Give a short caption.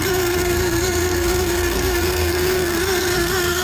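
OS Max R21 3.5 cc nitro RC car engine running steadily with a high, even note, on its rich factory carburettor setting during break-in.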